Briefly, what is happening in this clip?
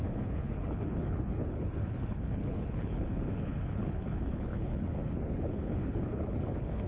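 Steady road noise of a car driving: a low, even rumble of tyres and engine with some wind, with no distinct events.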